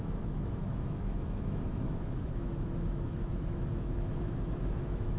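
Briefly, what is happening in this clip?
Inside the cabin of a BMW X2 xDrive20i at Autobahn speed: steady heavy wind and tyre noise over the 2.0-litre turbocharged four-cylinder engine.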